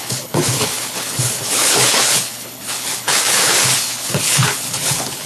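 Clear plastic bag crinkling and rustling as it is pulled aside, in two swells, with short knocks and scrapes of a cardboard box being handled.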